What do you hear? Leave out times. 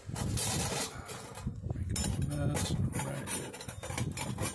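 Stainless-steel pot supports of an Ohuhu wood gas stove clinking and rattling as they are fitted onto the burning stove.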